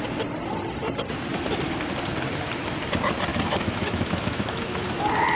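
Model trains running on a museum layout: a dense, rapid clatter of small wheels and motors over the track. A short, steady two-pitch tone sounds near the end.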